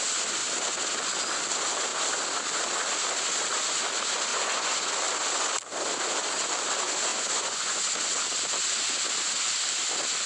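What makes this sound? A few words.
wind and rain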